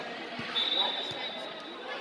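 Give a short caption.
A basketball bouncing a few times on an indoor court, each bounce echoing in a metal-walled hall, over the chatter of players and spectators.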